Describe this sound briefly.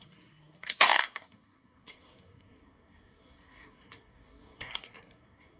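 Metallic clinks and clatters from handling a reloading press and brass .45 Long Colt cartridges.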